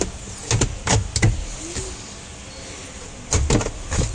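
Plastic glove box of a Toyota Hilux Revo being worked by hand: several short clicks and knocks of the lid and its latch, three in quick succession and a louder one about three seconds in, as the freshly refitted glove box is tried out.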